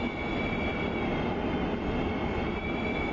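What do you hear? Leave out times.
London Underground S Stock train running at speed through a tunnel, heard from inside the carriage: a loud, steady rumble of wheels on track.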